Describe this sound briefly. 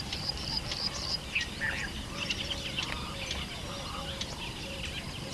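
Several birds chirping and trilling in quick, overlapping calls.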